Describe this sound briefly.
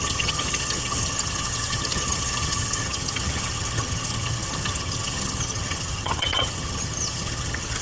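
Chopped onions and green chillies sizzling in hot oil in a clay pot as they are stirred.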